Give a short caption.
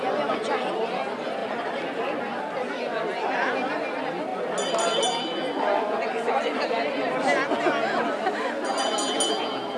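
Crowd of spectators talking among themselves, a steady murmur of many voices.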